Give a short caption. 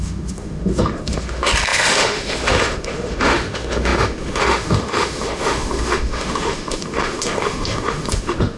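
Close-miked eating of a toasted breakfast sandwich: steady chewing and crunching.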